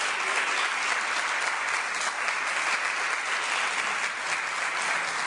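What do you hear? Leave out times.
Audience applauding.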